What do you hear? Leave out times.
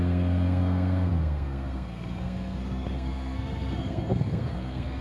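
Toyota Hilux Mk3 pickup's engine held at high revs while bogged in deep mud.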